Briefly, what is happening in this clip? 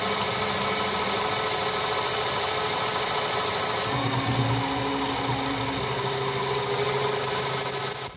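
Metal lathe turning a small metal brake drum while an insert cutting tool machines its inner face: a steady machine hum with a high, steady cutting squeal.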